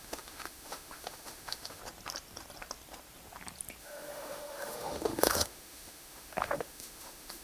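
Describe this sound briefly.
Close-miked eating of fresh napa cabbage kimchi (geotjeori), with many small wet crunches as it is chewed.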